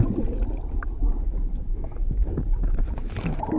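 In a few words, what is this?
water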